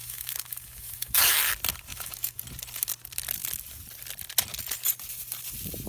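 Plastic parts bag crinkling as small motorcycle clutch parts are handled, loudest in a half-second rustle about a second in, with scattered light clicks of metal parts and bolts being set down.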